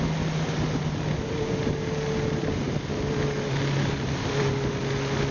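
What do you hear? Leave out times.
Motorcycle engine running under way, its note rising slowly several times as it accelerates and dropping back between, over steady wind rush.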